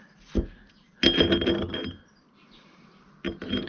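Steel synchro hub parts from a Classic Mini gearbox clinking and ringing against each other as they are handled: a soft knock, then a quick run of clinks about a second in, and another run near the end.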